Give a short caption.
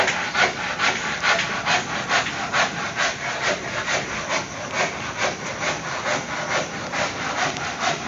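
Handsaw cutting timber.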